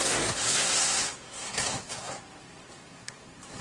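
Cardboard and packing material rustling and scraping as hands rummage in an open shipping box. It is loudest in the first second or so, then fainter, with a few light knocks.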